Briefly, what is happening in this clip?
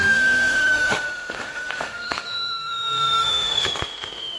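Firework castillo burning.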